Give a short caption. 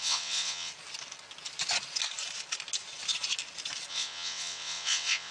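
Origami paper being folded and handled: faint rustling and crinkling.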